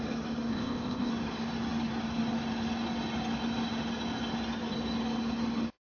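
Loud, steady din of jute mill machinery with a constant hum running through it; the sound cuts off abruptly about six seconds in.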